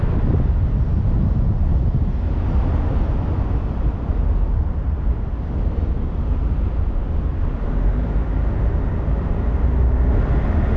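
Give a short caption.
A bus driving through town streets: steady engine and road noise with a deep rumble that swells and eases several times as it speeds up and slows.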